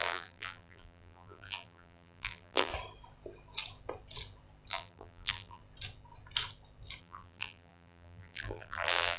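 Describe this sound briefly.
A person eating spicy instant ramen noodles: steady wet chewing and lip smacks.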